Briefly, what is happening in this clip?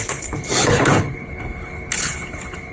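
Irregular clicks, knocks and plastic rustling as a spool of red PLA filament and its wrapping are handled by hand.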